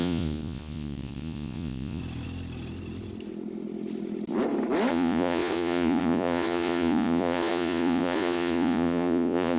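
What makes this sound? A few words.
motorcycle exhaust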